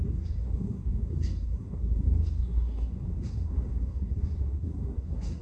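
Domestic cat purring steadily while kneading a soft bed, a continuous low rumble. Over it, short high chirps of a bird come about once a second.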